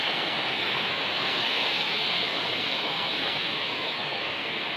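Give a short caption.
Very heavy rain pouring down.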